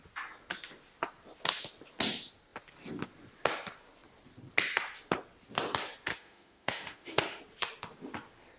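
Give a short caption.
Palms slapping and brushing against forearms and elbows as two people work a close-range elbow trapping flow drill.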